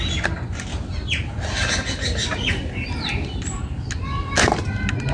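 A green toy blaster gives a single sharp snap about four and a half seconds in, over birds chirping and a few faint clicks.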